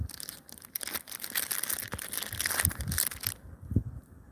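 Crinkling and crackling, as of a plastic snack packet being handled and torn open, for about three seconds, with a few dull low thumps in between.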